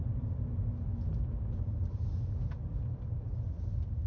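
A 2000 BMW E39 M5's V8 engine and road noise heard from inside the cabin while driving: a steady low rumble.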